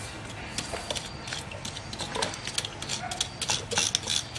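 Repeated short, irregular scraping strokes of a flat metal spatula and brush drawn along the threaded steel screw of a homemade bench vise, spreading a coating into the thread; the strokes come faster and louder in the second half.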